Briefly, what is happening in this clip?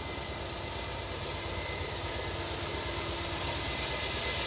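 A CSX mixed freight train's diesel locomotives approaching: a steady low rumble that grows louder throughout.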